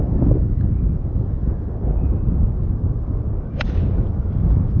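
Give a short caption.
Wind buffeting the microphone throughout.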